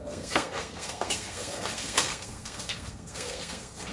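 Paper and a clear plastic bag being handled and rustled, with a few light taps as small items are put down on a tabletop, the strongest about two seconds in.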